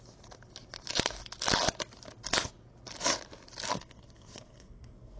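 Stiff baseball cards sliding and scraping against each other as a stack is handled, a quick series of about five or six short swipes, loudest about one and a half seconds in.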